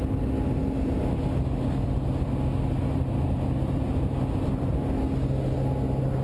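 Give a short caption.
Steady drone of a light aircraft's engine and propeller, heard from inside the cabin of a skydiving jump plane.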